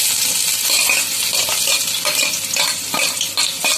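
Chopped onions sizzling in hot oil in a nonstick pan, with a steel slotted spoon scraping and tapping against the pan as it stirs them.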